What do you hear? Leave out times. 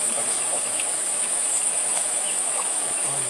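A steady, high-pitched drone of insects, with a few faint scattered clicks.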